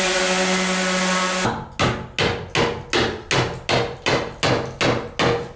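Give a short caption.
A power tool running steadily with a hum.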